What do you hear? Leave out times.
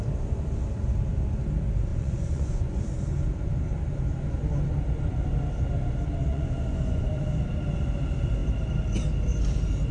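Electric Dubai Metro train heard from inside the carriage: a steady low rumble of wheels on the track.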